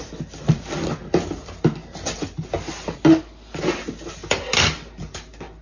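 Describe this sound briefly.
A large cardboard shipping box being handled and opened by hand.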